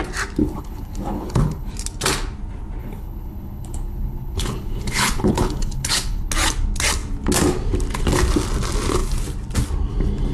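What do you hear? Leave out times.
A cardboard card box being cut open and handled.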